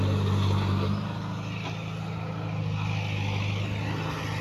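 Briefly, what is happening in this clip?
Heavy diesel engines of earthmoving machinery running.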